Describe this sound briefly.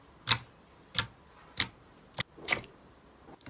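Hands pressing and squeezing clear slime.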